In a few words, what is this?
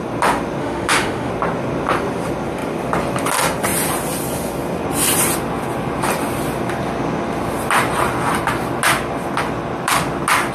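hockey stick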